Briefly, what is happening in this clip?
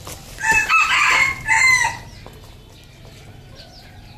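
Red junglefowl roosters crowing.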